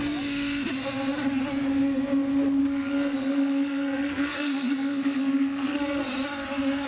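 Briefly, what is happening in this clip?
Concrete poker vibrator running, its motor giving a loud, steady hum on one held tone that dips slightly in pitch now and then, over scraping from the wet concrete being worked.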